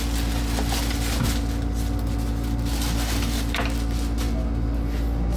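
Clear plastic bag rustling and crinkling as it is handled, with a few light clicks and knocks from the cables and desk.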